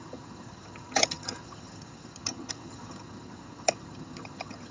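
Small screwdriver working the base plate screws of an HO-scale model locomotive chassis: a few scattered light metallic clicks and taps, the loudest near the end.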